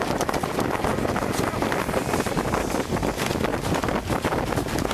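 Wind buffeting the camera microphone on a sailing yacht under way: a loud, steady rumble with uneven low gusts.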